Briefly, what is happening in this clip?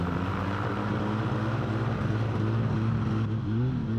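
Propeller engine of a caged paramotor trike running loud.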